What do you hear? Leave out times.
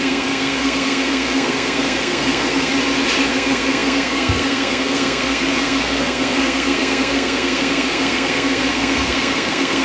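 Mori Seiki SL-25 CNC turning center running through a program cycle: a steady machine hum with one held tone, and a few short low thumps as it works.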